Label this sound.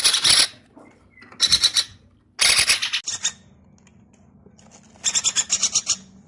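parakeet chick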